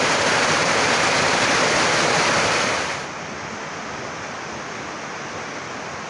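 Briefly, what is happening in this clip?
Rushing water of small waterfalls on a mountain river, a steady even roar.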